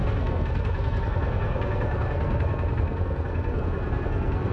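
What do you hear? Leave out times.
Fishing boat's engine running steadily with a low, even throb.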